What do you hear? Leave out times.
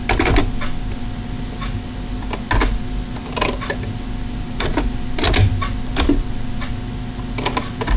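Slow, halting hunt-and-peck typing on a SafeType vertical ergonomic keyboard.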